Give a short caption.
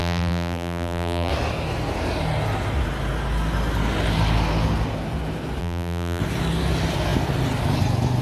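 Road traffic: vehicle engines running and cars passing, with a steady low rumble and repeated swells as vehicles go by.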